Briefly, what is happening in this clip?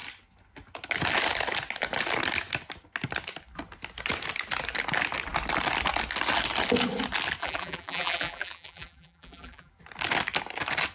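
Crinkling and rustling of a hard drive's metallised anti-static bag being pulled open and slipped off the drive, in several bursts with short pauses between them.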